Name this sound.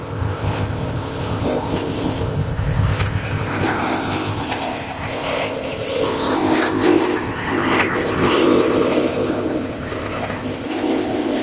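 engine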